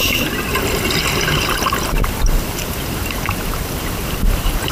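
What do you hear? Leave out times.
Scuba diver breathing underwater through a regulator.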